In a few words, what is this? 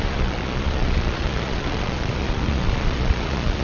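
ocean surf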